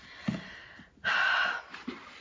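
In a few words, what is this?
sigh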